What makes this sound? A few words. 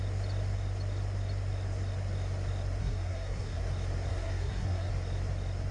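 road vehicle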